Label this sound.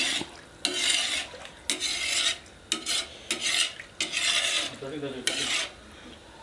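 pouring and stirring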